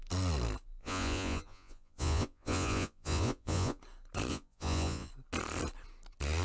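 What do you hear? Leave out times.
A long string of short fart sounds, one after another with brief gaps, several gliding up or down in pitch. They are spoken sentences in Flatula, a constructed language made of farts.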